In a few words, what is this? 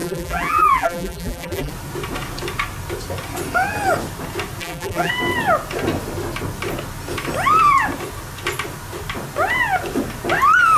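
kitten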